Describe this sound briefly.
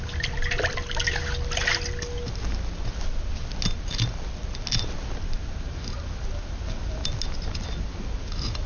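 A knife working through a raw river eel on a table: wet scraping and squelching of the flesh, with scattered sharp clicks and knocks of the blade against the tabletop.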